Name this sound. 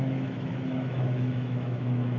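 engine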